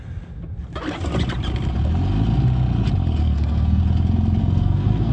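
Yamaha 25 hp two-stroke outboard being pull-started. It catches about half a second in and then runs steadily, restarting on fresh fuel after its tank ran dry and was switched over.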